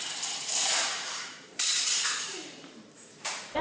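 Small 3D-printed plastic cart rattling as it runs down a toy roller coaster track built from thin sticks. The clatter builds over the first two seconds and then comes in a sudden louder burst that fades, with a shorter one near the end.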